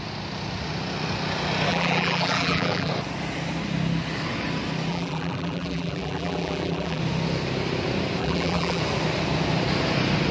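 A motor vehicle's engine running with a steady low hum, swelling to its loudest about two seconds in, as if passing close by, then settling to an even level.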